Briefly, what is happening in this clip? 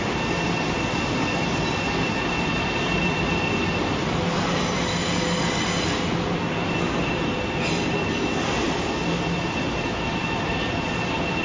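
Long Island Rail Road electric multiple-unit train pulling out along an underground platform, its wheels rumbling loudly on the rails with a few sharp clicks.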